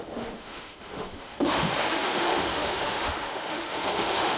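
Hands rummaging in a large cardboard shipping box. Soft rustles at first, then about a second and a half in a loud, continuous rustling and scraping of packing material and cardboard starts.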